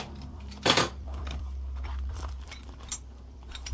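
Foam packing being pulled and rubbed off tools wrapped in it: rustling and scraping, loudest about a second in, with a few small ticks near the end.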